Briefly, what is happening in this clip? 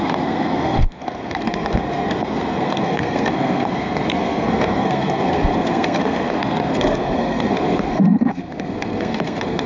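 Steady rush of rain and of a muddy rain-fed lahar (volcanic mudflow) flowing down its channel, with many small raindrop ticks on the phone.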